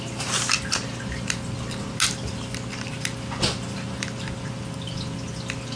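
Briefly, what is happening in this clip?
Small scattered clicks and taps of a small screwdriver and plastic kit parts being handled and screwed together.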